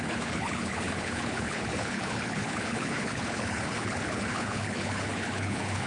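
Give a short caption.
Steady rushing of flowing water, as of an irrigation ditch running full beside rice paddies.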